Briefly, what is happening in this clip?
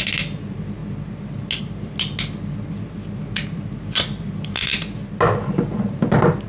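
Ratcheting crimping plier clicking as its handles are squeezed to crimp a pin terminal onto a wire: about ten sharp metallic clicks at uneven intervals.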